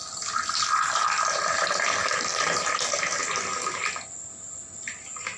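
Hot milky tea poured in a long stream from a steel tumbler into a mug, a steady splashing pour lasting about four and a half seconds, then two light taps near the end.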